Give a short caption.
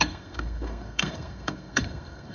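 Stainless steel ladle clinking and scraping against a stainless steel pot as greens are stirred with coconut milk, over a low steady sizzle.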